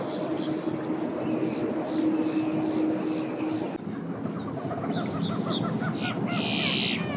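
Birds calling: a run of short, quickly repeated chirps, then a series of short rising chirps, ending in a few louder, harsh calls near the end.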